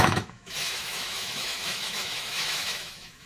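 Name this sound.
kitchen utensils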